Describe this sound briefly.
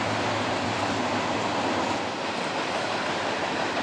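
A diesel-hauled freight train passing.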